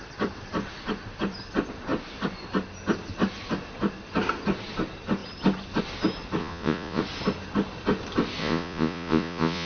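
Ivatt Class 2MT 2-6-2T two-cylinder tank steam locomotive working under steam, its exhaust chuffing in an even rhythm of about four to five beats a second and growing louder as it approaches.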